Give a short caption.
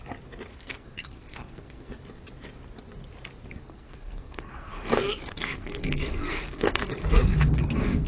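Close-miked eating of lobster tail meat: soft wet clicks as it is handled and dipped in sauce.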